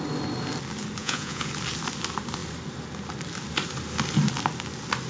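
Silicone spatula folding thick egg-foam sponge cake batter in a glass bowl: soft wet squishing of the batter with scattered light clicks, irregular as the spatula turns the mix over.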